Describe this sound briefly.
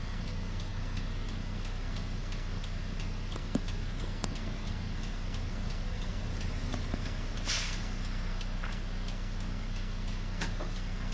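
A city bus's diesel engine idling at a standstill, heard from inside the cabin.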